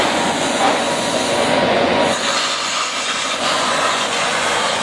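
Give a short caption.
Plasma torch on a Lockformer Vulcan Plus cutting table cutting sheet metal.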